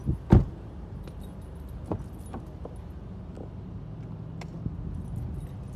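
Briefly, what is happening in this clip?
Handling noise from a handheld camera being carried around a parked car: scattered knocks and bumps.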